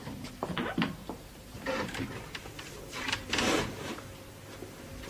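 Scattered light knocks and rustling of people moving about a room, with a longer rustle about three seconds in.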